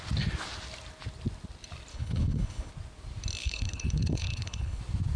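A fishing reel clicking rapidly for about a second near the middle while a hooked fish is being brought in to the landing net, over low thumps of handling noise.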